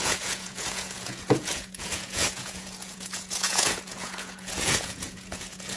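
Clear plastic bag crinkling and rustling in irregular crackles as a headset is worked out of it by hand.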